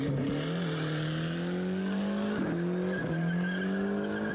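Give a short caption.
Ford Ranger pickup doing a burnout as it pulls away.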